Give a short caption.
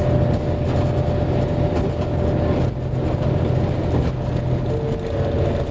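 A vehicle engine running with a steady low hum.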